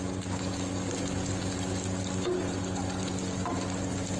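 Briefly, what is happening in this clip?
Chicken pieces with garlic, ginger and green chilies sizzling in a non-stick frying pan, with a metal ladle stirring and scraping against the pan several times.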